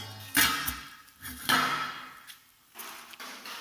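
Two sharp metal clanks about a second apart, the second the louder, each with a short ring: stainless-steel container and lid being set down on the steel top of a juice cooler.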